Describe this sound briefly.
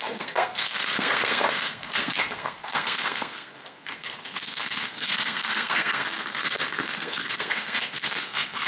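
Pink printed wrapping crinkling and rustling in irregular handfuls as a small package is wrapped by hand, with brief quieter pauses.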